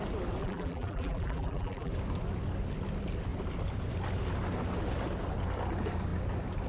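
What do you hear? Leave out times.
Steady wind buffeting the microphone over the wash of choppy sea against shore rocks.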